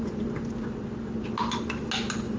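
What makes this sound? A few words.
spoon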